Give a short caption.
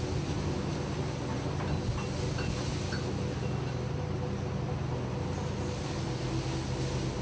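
A ship's engine droning steadily under rushing wind and storm sea.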